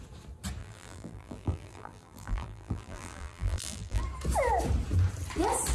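A dog whining in short high cries that slide down in pitch, about four and a half seconds in and again near the end, amid scattered thumps and scuffles as the dogs move about.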